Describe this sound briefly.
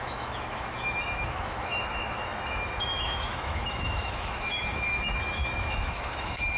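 Two metal-tube wind chimes ringing in the breeze over a low rumble.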